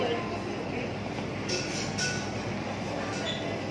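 Busy covered-market ambience: a steady wash of many indistinct voices and bustle. There are a few brief sharp clicks about two seconds in.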